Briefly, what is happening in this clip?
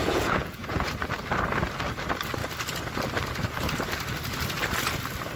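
Ride noise inside a moving APST passenger bus: steady engine and road noise.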